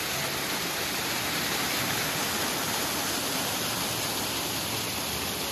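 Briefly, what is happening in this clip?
Steady rush of flowing water, like a stream or small waterfall.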